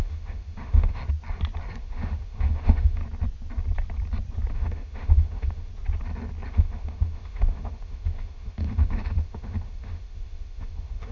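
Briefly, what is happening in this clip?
Wind buffeting a handheld camera's microphone as a low, uneven rumble, with irregular scuffs and crunches of footsteps on loose limestone gravel and of the camera being handled.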